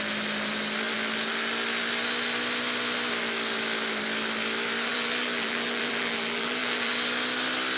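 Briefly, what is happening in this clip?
Onboard sound of an Aprilia RSV4 Factory's V4 engine at speed on track.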